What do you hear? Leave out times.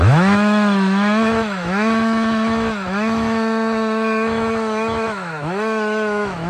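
Stihl MS 462 C two-stroke chainsaw cutting wood.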